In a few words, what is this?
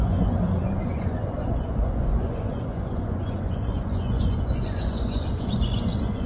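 bird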